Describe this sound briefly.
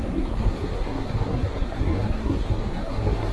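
Steady wind rush on the microphone of a moving motorcycle, over a low rumble of engine and road.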